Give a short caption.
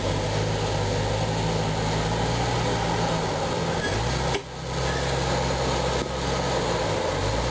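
Jeep Cherokee engine running under load as the lifted 4x4 crawls over rocks, its pitch rising and falling as the throttle is worked.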